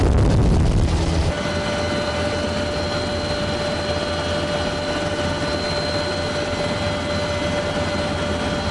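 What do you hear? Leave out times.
Helicopter cabin noise in flight: the rotor and engine run steadily, loud and dense with a low hum.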